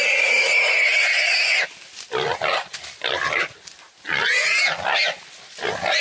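Hog squealing in distress as catch dogs hold it: one long, loud squeal of nearly two seconds, then several shorter squeals.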